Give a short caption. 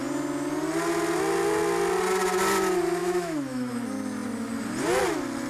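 Eachine Falcon 250 racing quadcopter's brushless motors and propellers whining up close, the pitch rising and falling with the throttle as it lifts off and climbs.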